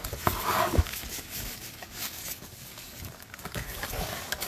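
Cardboard box being handled and unpacked: scattered scrapes, rustles and light knocks, with a sharper knock about a second in.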